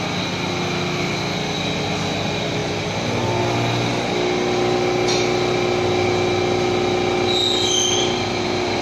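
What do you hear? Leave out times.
CNC milling machine's 3.7 kW AC spindle running while an end mill cuts a metal block.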